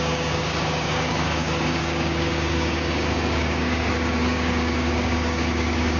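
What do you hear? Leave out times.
MAN diesel engine of a 350 kVA generator set running steadily after repair work, a loud, even mechanical hum.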